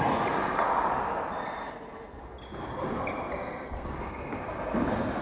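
Badminton play in a large hall: court shoes squeaking briefly and repeatedly on the wooden court floor, over a steady hall background.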